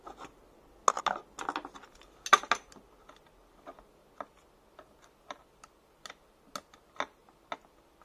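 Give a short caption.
Clicking and scraping of nested square metal tubes and a small screwdriver being worked by hand while a slip pad is fitted into the telescoping shaft.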